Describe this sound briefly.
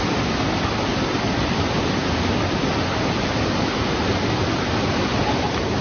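Rocky stream rushing over boulders in small cascades: a loud, steady rush of water.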